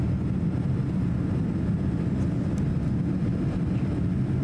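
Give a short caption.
Steady cabin noise inside a Boeing 787-8 airliner climbing out after takeoff: the even, low rumble and rush of its GEnx turbofan engines and the airflow over the fuselage, unchanging throughout.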